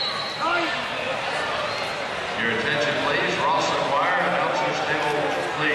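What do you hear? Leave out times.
Arena hubbub of many overlapping voices echoing in a large hall.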